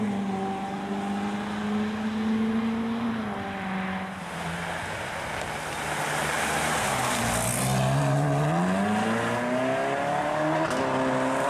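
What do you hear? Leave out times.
Ferrari California's V8 accelerating and easing off several times, its engine note climbing in pitch, dropping back and climbing again.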